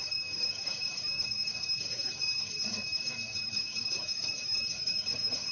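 Insects droning steadily at a high pitch with a fast, fine pulsing.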